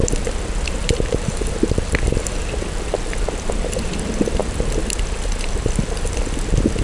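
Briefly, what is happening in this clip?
Muffled underwater sound picked up by a submerged camera: a low rumble with many scattered faint clicks and crackles, and a few short squeaky tones.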